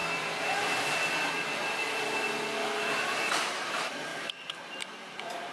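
Steady gym background noise with a faint high whine. From about four seconds in it drops a little and several sharp metal clicks come as the cable machine is adjusted.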